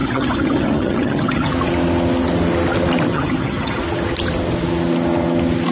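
A distant engine running steadily, a low even drone, with faint water sounds and a few small clicks.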